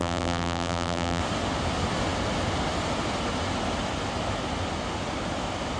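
Steady rushing roar of a river in flood, whitewater pouring over a dam and through rapids.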